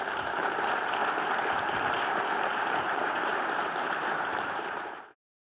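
Audience applauding, a dense steady clapping that cuts off suddenly a little over five seconds in.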